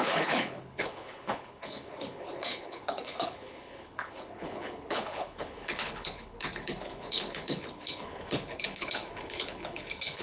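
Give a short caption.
Irregular metal-on-metal clinks and knocks of a steel machine vise being settled on a milling machine's T-slotted table and its hold-down nuts tightened with an open-ended spanner.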